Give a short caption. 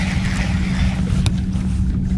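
Boat motor running with a steady low hum over a constant hiss.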